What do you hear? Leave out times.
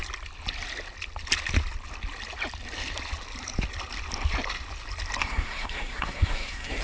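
Ocean water sloshing and splashing against a surfboard as the surfer paddles with the arms, over a steady low rumble.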